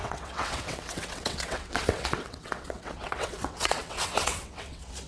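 Plastic packaging crinkling and rustling in irregular crackles as a diamond painting kit's contents, including the plastic strip of drill bags, are handled and set down.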